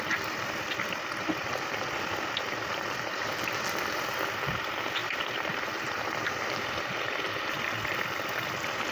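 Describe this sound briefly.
Eggplant slices frying in hot oil in a pot.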